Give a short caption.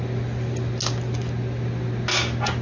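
A handful of short, sharp metal clicks from a hole saw and drill being handled and fitted together.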